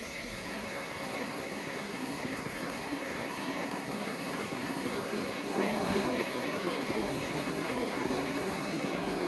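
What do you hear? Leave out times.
New York City subway train rumbling up the tunnel and into the station, its noise growing louder as it nears. It ends with wheel clatter and a brief falling wheel squeal as the cars run alongside the platform.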